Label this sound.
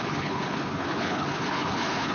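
racquetball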